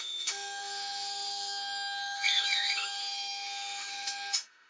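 Four-post vehicle lift being lowered: a steady, high, whining tone with a few clicks, a brief squeal midway, and a sudden cut-off about three-quarters of the way through.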